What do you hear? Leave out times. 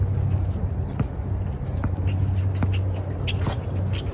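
A basketball is dribbled on an outdoor hard court.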